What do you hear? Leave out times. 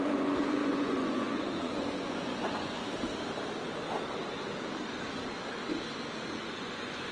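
Steady motor-vehicle running noise.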